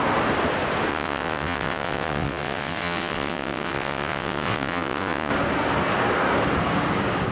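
ElDorado National EZ Rider II BRT series-hybrid (gasoline-electric) bus standing and running, giving a loud, steady rushing noise, with wind buffeting the microphone.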